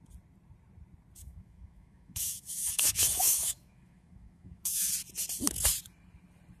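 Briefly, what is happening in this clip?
Low, steady rumble of a car driving, heard from inside the cabin.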